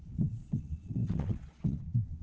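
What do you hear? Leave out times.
Hooked bass thrashing and splashing at the water's surface beside a boat.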